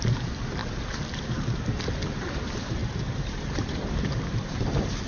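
Wooden canoe paddles dipping and splashing in the water in uneven strokes as a crew paddles along. Wind rumbles steadily on the microphone underneath.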